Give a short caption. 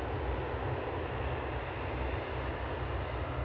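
A Boeing 767-300 airliner's jet engines running steadily as it taxis along the runway. The noise is loud and even, with a low rumble under it.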